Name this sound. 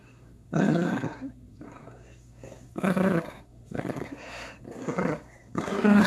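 dog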